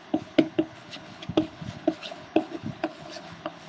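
Chalk writing on a blackboard: a run of short, irregular taps and scratches as the letters are drawn.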